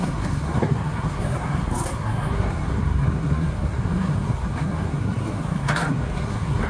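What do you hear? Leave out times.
Steady low rumble of road traffic.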